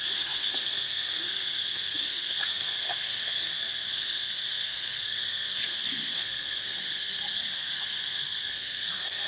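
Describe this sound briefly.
Steady, high-pitched drone of an insect chorus, with a few faint scattered clicks.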